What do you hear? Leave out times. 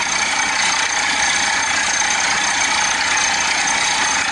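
Borewell drilling rig running steadily as its top-head drive turns the drill pipe into the ground. The machinery makes a continuous mechanical din with a thin, high whine over it.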